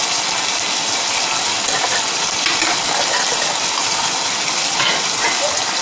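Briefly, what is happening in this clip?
Chicken, onion and basil stir-fry sizzling in a cast-iron skillet, a steady hiss.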